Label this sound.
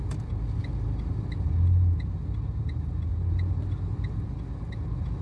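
turn signal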